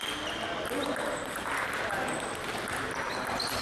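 Table tennis balls clicking off bats and table in quick, irregular taps, with background voices.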